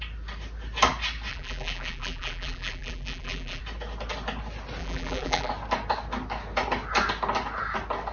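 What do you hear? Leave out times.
Ratchet wrench clicking in quick, even strokes while tightening a bolt on a car steering rack's mounting.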